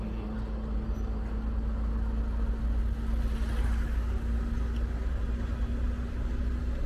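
Motor vehicle engine running with a steady hum over a heavy low rumble; the engine note dips slightly near the end.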